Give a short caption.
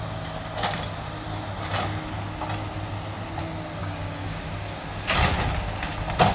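SANY hydraulic excavator's diesel engine running steadily as it works.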